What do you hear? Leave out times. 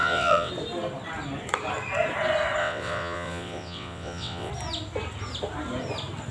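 A rooster crowing faintly.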